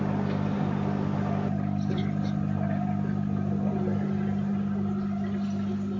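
Steady low machine hum of a room's equipment or ventilation, with a few faint clicks about one and a half seconds in.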